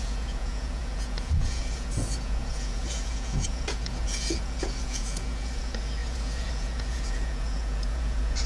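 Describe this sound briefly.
A carved wooden spoon handled and turned over on a burlap cloth: light rubbing and small knocks.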